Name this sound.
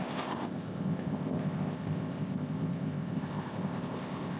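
ocean waves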